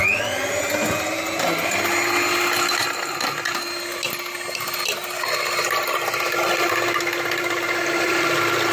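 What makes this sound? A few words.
hand mixer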